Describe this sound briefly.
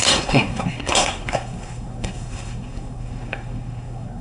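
Jerky pouch crinkling and crackling as it is opened and handled.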